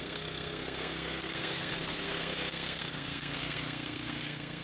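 A small engine running with a steady hum, growing louder over the first couple of seconds and easing off toward the end.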